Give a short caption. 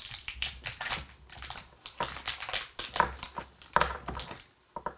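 Crinkling and rustling of Ritter Sport mini chocolate bar wrappers as they are handled and peeled open, with small bars tapping down on a table.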